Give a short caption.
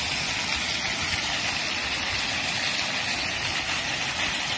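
Floor fountain: many small vertical water jets spraying up from nozzles in a stone-tiled floor and splashing back down, a steady hiss.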